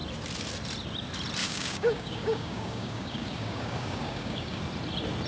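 Steady background ambience with a few faint clicks early on. Two short squeaky chirps come about one and a half seconds in, and fainter high chirps are scattered through it.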